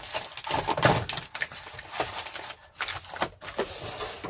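Hands handling small cosmetic product containers and cardboard box packaging: irregular clicks and taps, with a burst of rustling about four seconds in.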